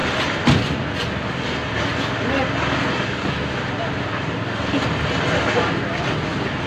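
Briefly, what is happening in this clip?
A steady engine drone under irregular knocks and clanks of concrete buckets being set down and handled on the steel rebar of a slab being poured, with workers' voices in the background.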